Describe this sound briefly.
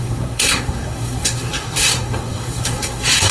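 Wooden boards being handled and set against a workbench while bar clamps are fitted and tightened: irregular knocks, clacks and scrapes of wood on wood and on metal clamp parts, with a few sharper, louder knocks among them, over a faint low hum.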